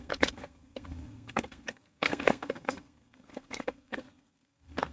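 Mountain House freeze-dried meal pouch being handled and torn open: scattered faint crinkles and crackles of the foil pouch, with a longer, louder crackling burst a little over two seconds in.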